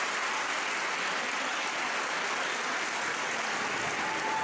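Audience applauding steadily after a choir performance ends.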